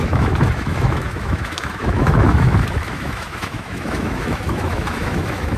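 The loose sail of a small sailing dinghy flapping in strong wind, with gusts buffeting the microphone. The flutter swells to its loudest about two and a half seconds in.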